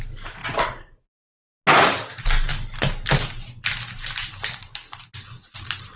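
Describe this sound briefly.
Foil trading-card packs and torn cellophane wrap handled on a tabletop: crinkling.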